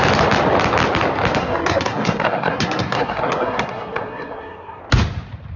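Dense, rapid crackling pops that die away over about four seconds, then a single heavy boom from a ceremonial field gun about four and a half seconds in.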